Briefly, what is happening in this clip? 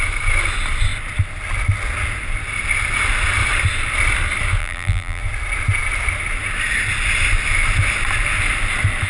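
Skis sliding and scraping over packed, groomed snow, picked up by an action camera worn by the skier, with low knocks as the camera is jolted over bumps.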